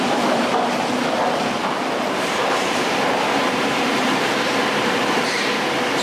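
Garaventa detachable chairlift machinery running: a steady mechanical rumble with clatter and a faint steady hum.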